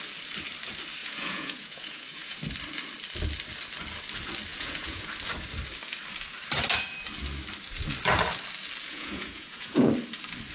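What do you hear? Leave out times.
Egg, cheese and spring-onion mixture sizzling in an oiled frying pan, a steady hiss. A few sharp knocks of kitchenware punctuate it.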